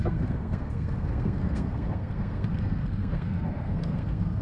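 Wind buffeting the microphone of a bike-mounted camera while riding: a steady low rumble, with a few faint clicks.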